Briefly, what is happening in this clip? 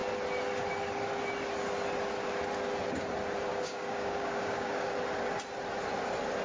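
Forge-shop machinery running.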